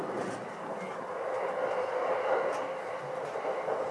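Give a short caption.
Running noise of an E233-3000 series electric commuter train heard from inside its double-deck Green car: a steady, fluctuating rumble of wheels on rails at speed, with now and then a faint click from the track.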